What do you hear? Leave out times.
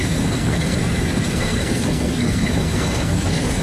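Steady running din heard from inside the cab of 2-8-0 steam locomotive No. 630 under way, with a faint steady high tone over it.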